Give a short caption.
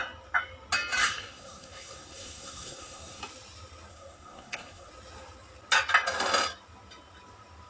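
A wooden spatula stirs grated beetroot sabzi in a non-stick kadai, scraping and clattering against the pan in three loud spells, while the vegetables sizzle steadily in between.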